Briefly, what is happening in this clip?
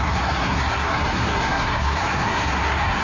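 Shantui crawler bulldozer's diesel engine running steadily as the machine pushes a pile of sand with its blade.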